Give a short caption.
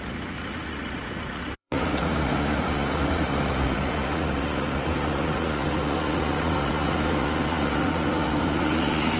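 Diesel tractor engines running steadily at working speed, one of them pulling a plastic-mulch bed shaper.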